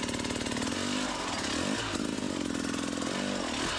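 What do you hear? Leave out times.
KTM 300 EXC TBI single-cylinder two-stroke dirt bike engine revving up and dropping back again and again, under load as the bike is worked up a steep rocky climb.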